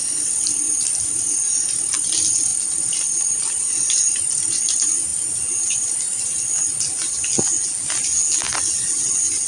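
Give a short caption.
Outdoor insect chorus.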